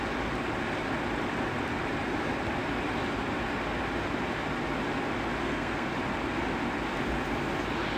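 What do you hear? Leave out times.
Steady background room noise: an even hiss with a low hum, unchanging throughout.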